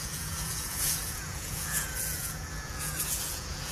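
Steady low rumble of wind buffeting the microphone, with a faint wavering high call heard briefly about two seconds in.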